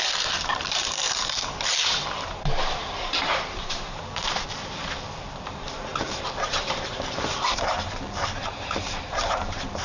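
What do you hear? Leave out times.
Scattered small knocks, clicks and rustles of someone moving about and handling things.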